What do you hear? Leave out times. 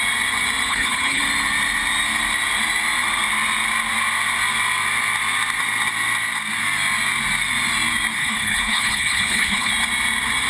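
Sportsman stock car's engine running at racing speed, heard from inside the cockpit, its pitch rising and falling through the lap.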